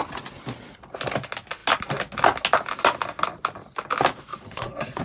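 Toy packaging being handled: irregular crinkling and crackling with scattered sharp clicks as the doll's accessories are worked free of the box.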